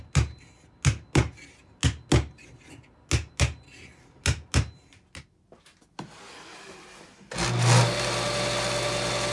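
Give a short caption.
Many light, sharp taps seating walnut kumiko strips into a lattice, in quick uneven runs of a few at a time.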